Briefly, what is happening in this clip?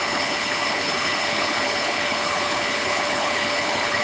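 Vax Platinum Power Max vacuum cleaner running steadily: a continuous rush of air with a steady mid-pitched whine from the motor.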